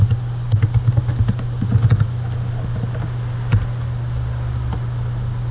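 Computer keyboard keys being typed in two quick runs over the first two seconds, then one more keystroke a little later, over a steady low hum.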